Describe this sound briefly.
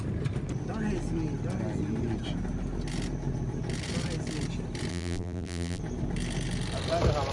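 A boat engine running steadily at speed on a river.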